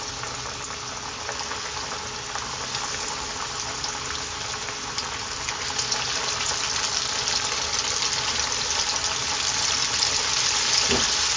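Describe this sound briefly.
Corn-flour-dusted fish pieces deep-frying in hot oil in a wok: a steady sizzle with fine crackling that grows louder as more pieces go in.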